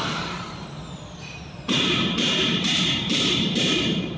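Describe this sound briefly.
Hammer blows on metal false-ceiling channel fittings overhead, sharp strikes with a metallic ring. They come in quick runs.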